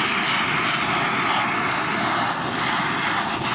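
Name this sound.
gas torch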